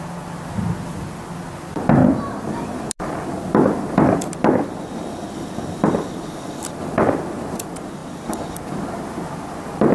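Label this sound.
fireworks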